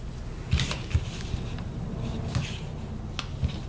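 Double-sided tear tape being applied to a cardstock box's glue tab: faint paper rustling with several light clicks and taps, the sharpest about half a second in and about two and a half seconds in.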